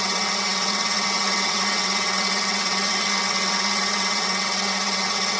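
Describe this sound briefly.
Metal lathe running steadily at speed while a tool turns down an aluminium bar: an even motor-and-gear hum with a steady whine over it, unchanging throughout.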